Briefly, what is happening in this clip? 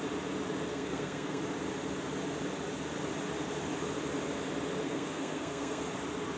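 Steady mechanical drone of construction-site machinery: a constant hum with hiss above it, unchanging throughout.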